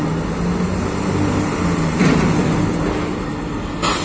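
Steady mechanical hum of a shore gantry crane and a terminal tractor in a container terminal. One sharp clank comes about halfway through, and a sudden burst of noise comes near the end.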